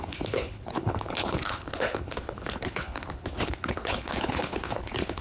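Shiny plastic packaging bag around a pop-it fidget toy crinkling as it is handled, a run of irregular crackles.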